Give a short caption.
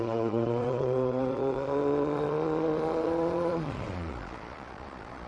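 Kawasaki Z900's inline-four engine pulling hard.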